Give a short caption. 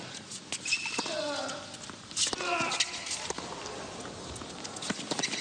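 Tennis rally on a hard court.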